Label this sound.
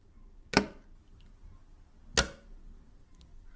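spoon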